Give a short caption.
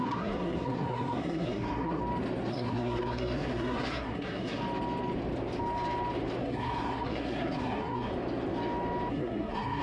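Bobcat T650 compact track loader's diesel engine running steadily, heard from the cab.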